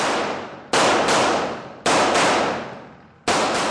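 Semi-automatic pistol fired in quick pairs of shots, about seven in all. Each pair rings out in a long echoing decay off the range walls.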